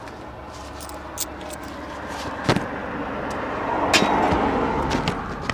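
A car passing on the road, its noise swelling to a peak about three and a half to four and a half seconds in and then fading, with a few sharp clicks of handling close by, the loudest just before two and a half seconds in.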